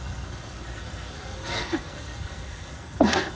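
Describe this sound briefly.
A woman crying quietly.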